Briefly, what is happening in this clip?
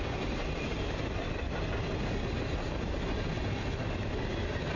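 Freight cars of a long mixed freight train rolling steadily past: a continuous rumble of steel wheels on the rails, with faint high squealing tones from the wheels.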